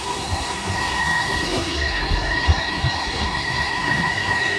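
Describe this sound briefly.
Portable line boring machine running on its electric drive motor: a steady whine over an uneven mechanical rumble.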